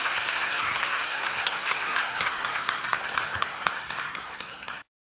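Audience applauding, a dense patter of many hands clapping that eases slightly toward the end and then cuts off abruptly.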